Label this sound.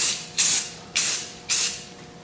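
spray can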